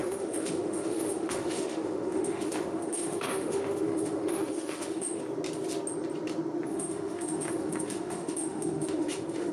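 A Shiba Inu and a bull mastiff play-fighting over a rope toy: steady dog vocalising runs through, with frequent short clinks from the metal chain collars.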